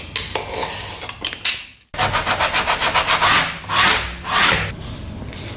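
Utility knife scraping and clicking as it cuts a strip of leather along a steel ruler. After a short break comes a fast run of short rubbing strokes on leather, about nine a second, then two longer swishes.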